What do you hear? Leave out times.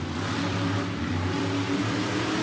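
Bounty Hunter monster truck's engine running loud, revving up and easing off again and again, its pitch rising and falling.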